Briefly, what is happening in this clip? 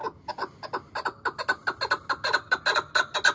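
Chukar partridge calling.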